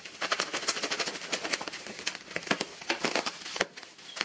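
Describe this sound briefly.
Parcel wrapping being opened: scissors cutting through the taped plastic.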